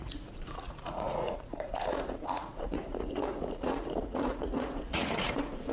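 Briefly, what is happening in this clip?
Fingers squishing cooked rice into paneer gravy and crushed roasted papad on a plate, heard close up. It is a continuous run of wet squelching broken by many small crisp crackles from the papad pieces, with occasional clicks against the plate.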